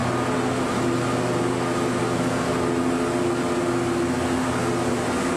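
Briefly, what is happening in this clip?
Corrugated cardboard production line running: a steady machinery drone from the line's motors, rollers and belts, with several constant low hums under a wide noise.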